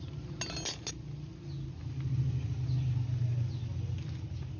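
Metal scooter transmission parts clinking together a few times just under a second in, over a steady low rumble that swells in the middle.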